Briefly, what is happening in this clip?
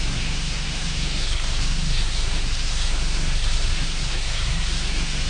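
Steady, even hiss over a low hum, with no distinct clicks or taps standing out.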